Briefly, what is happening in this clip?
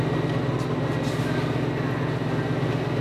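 Steady low hum and rumble of commercial laundromat washers and dryers running.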